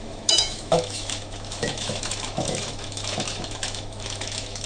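A metal spoon clinks and knocks against a stainless frying pan two or three times while beef tenderloin steaks are basted in butter and whisky sauce, followed by a soft, dense crackling.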